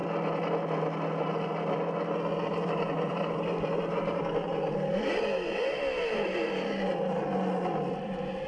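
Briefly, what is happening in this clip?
Engine-sound system on a Traxxas Slash 4x4 Ultimate RC truck playing a bassy simulated engine through its speaker.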